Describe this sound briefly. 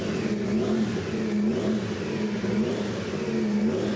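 Racing motorcycle engine running and revving, its pitch rising and falling repeatedly.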